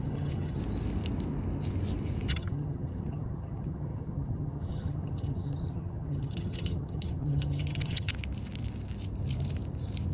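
A cat licking and chewing wet food out of a foil pouch held in a hand, with scattered small clicks and the pouch crinkling, over a steady low hum.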